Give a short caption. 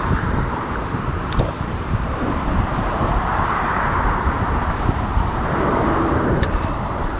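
Steady road traffic from the multi-lane road beside the trail, cars swelling and fading as they pass, over wind rumble on the chest-mounted camera's microphone as the bike rides along.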